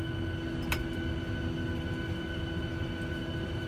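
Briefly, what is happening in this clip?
Cabin noise of a Boeing 737-800 taxiing: a steady low rumble from its CFM56 engines near idle and the wheels on the taxiway, with steady humming tones.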